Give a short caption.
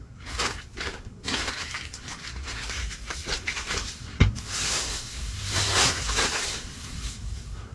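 Household items being handled and moved about while sorting boxes: irregular rustling of cardboard and plastic with scattered knocks.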